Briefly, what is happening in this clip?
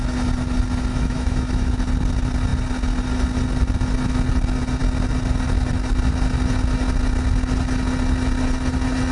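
Triumph Daytona 675R's three-cylinder engine cruising at a steady pitch, half buried under loud wind buffeting on the microphone.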